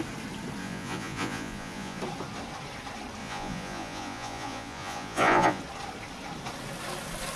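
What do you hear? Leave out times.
A lemon being grated on a stainless-steel box grater.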